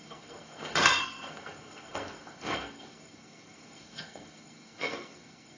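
Dishwasher's lower rack rolled out with a rattle about a second in, followed by several light clinks and knocks of clean dishes and a glass lid being lifted from the rack.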